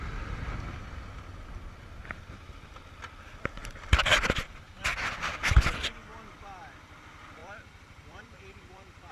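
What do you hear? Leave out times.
Handling noise from an action camera held in the hands.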